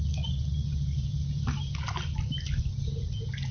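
Hands squelching and slapping in soft, wet pond mud while groping for fish, with clusters of sharp wet smacks about halfway through and again near the end. Birds chirp in the background.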